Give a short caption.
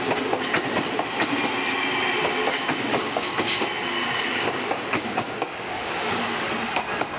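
Odakyu Line commuter electric train passing close by over a level crossing: wheels clattering over rail joints in quick clicks, with short high-pitched wheel squeals now and then.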